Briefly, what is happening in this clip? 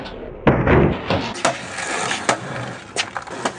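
Skateboard wheels rolling on an asphalt driveway.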